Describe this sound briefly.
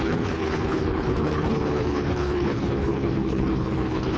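Motorcycle engine accelerating up through the gears: its pitch climbs and drops back sharply at three upshifts.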